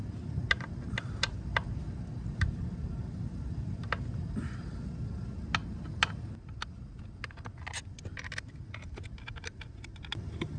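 Scattered light metallic clicks and taps of a T27 Torx driver on a Harley-Davidson primary cover's bolts, which are being loosened to let air in so the primary oil drains better. A steady low rumble runs underneath.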